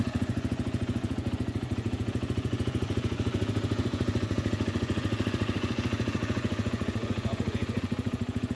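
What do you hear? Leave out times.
2020 KTM 250 dirt bike engine idling steadily.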